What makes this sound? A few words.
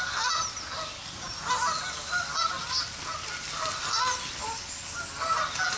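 goose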